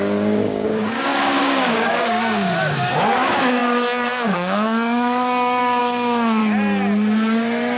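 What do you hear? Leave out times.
Rally car engine revved hard, its pitch climbing and falling again and again, with sudden drops as the throttle is lifted, and tyres squealing.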